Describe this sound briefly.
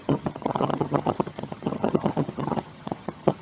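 Rain dripping from tree leaves onto an open umbrella overhead: a dense, irregular pattering of taps on the umbrella canopy.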